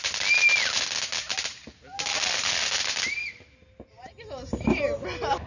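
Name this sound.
fireworks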